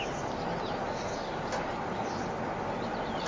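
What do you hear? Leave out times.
Steady low background rumble that swells and eases off, with small birds chirping now and then and a few sharp ticks.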